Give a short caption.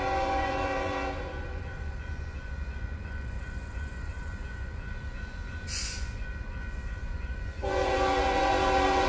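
Diesel freight locomotive's air horn sounding a series of long blasts with a short one among them, the grade-crossing warning, as the train approaches.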